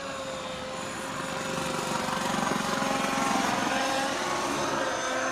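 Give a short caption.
Turbine-powered radio-controlled Bell 206 JetRanger scale model helicopter flying overhead: a steady, high turbine whine over the rotor noise, wavering slightly in pitch.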